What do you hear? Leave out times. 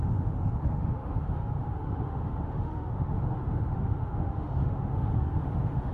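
Steady rumble of a moving vehicle, with a constant mid-pitched hum over it and no change in speed.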